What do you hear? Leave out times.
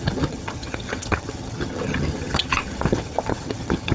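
Close-miked chewing and wet mouth sounds of someone eating white beans in tomato sauce, with irregular sharp clicks and a metal spoon scraping the plate.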